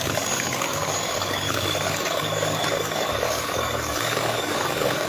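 Electric hand mixer running steadily, its twin beaters whisking eggs and sugar in a stainless steel bowl: a steady high motor whine over a wet, churning swish. This is the start of beating the eggs and sugar until fluffy.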